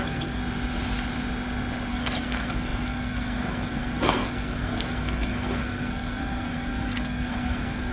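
Wet sucking and chewing of chili-coated octopus tentacles: a few short slurps, the loudest about four seconds in and a longer one near the end, over a steady low hum.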